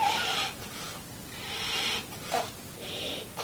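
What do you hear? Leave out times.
A boy inflating a large latex punchball balloon by mouth.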